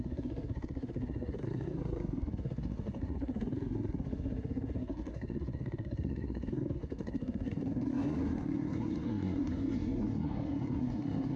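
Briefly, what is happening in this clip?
Yamaha WR450F single-cylinder four-stroke dirt bike engine running while riding, its revs dipping and climbing back several times as the throttle is rolled off and opened again.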